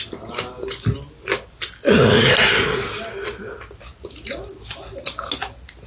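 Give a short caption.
Close-up chewing of spicy webfoot octopus mixed with rice and bean sprouts: wet, clicking mouth sounds.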